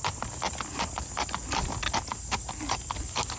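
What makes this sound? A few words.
horse hooves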